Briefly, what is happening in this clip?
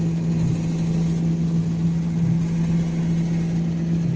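Generator set in a soundproof canopy running at a steady speed.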